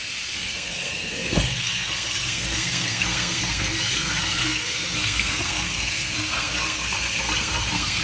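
Tap water running steadily onto boiled spaghetti in a steel colander in a stainless steel sink, rinsing the pasta in cold water so it won't stick. A single knock about one and a half seconds in.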